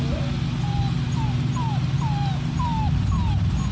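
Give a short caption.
Six-week-old Doberman puppies whining and yipping while they play-wrestle: a string of about twenty short, high squeals, each bending up or down in pitch, over a steady low hum.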